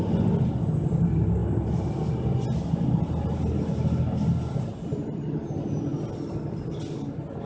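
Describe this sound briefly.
City bus engine and drivetrain running, heard from inside the passenger cabin.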